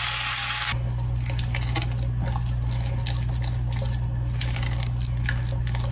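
Electric pepper grinder running with a steady whirr, cutting off about half a second in. Then a silicone spatula stirs a thick ricotta cheese mixture in a glass measuring cup, making soft scrapes and clicks.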